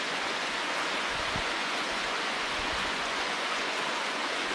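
Shallow river running over a stony bed: a steady rush of water.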